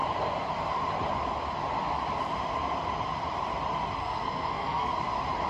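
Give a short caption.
Interior noise of a Kawasaki–CSR Qingdao Sifang C151B metro car running at steady speed: a constant rumble of wheels on rail with a steady whine over it.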